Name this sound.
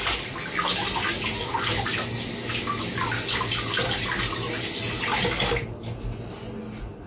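running water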